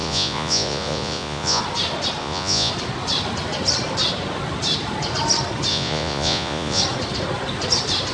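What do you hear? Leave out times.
Street ambience: many birds chirping in short, quick calls, scattered irregularly over a steady low rumble of the street.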